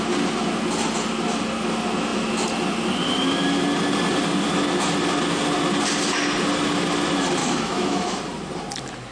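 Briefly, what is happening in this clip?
A lottery ball-drawing machine starts after two light clicks and runs with a steady motor hum while the balls tumble and tick against the clear drum.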